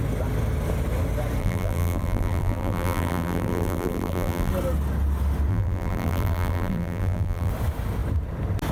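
Road traffic on a busy highway: motor vehicles passing close by with a continuous low rumble that swells loudest about midway through, and a brief horn toot right at the start.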